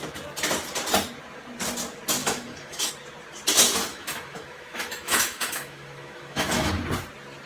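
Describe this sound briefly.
Metal kitchen utensils and cookware clattering and knocking in an irregular string of impacts.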